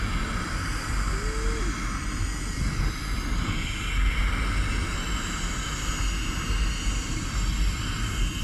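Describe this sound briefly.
Zipline trolley pulleys running along the steel cable with a steady whir, mixed with heavy wind rush on the camera microphone during the ride.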